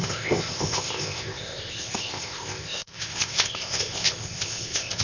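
Small caged birds chirping in a bird shop over a background of shop noise. The sound cuts out for an instant about three seconds in, followed by a run of quick, sharp chirps.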